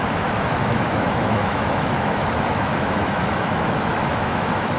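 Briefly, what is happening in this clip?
Steady rushing noise of tsunami floodwater surging through a pine forest and down a street.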